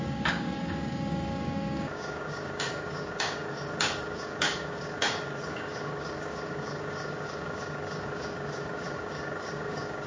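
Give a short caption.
A power hammer striking a hot steel axe head held in tongs while its eye is shaped with a drift. First a steady roar, likely the forge.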